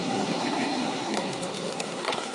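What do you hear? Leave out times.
Light scuffing and clicking of footsteps in sandals on loose gravel.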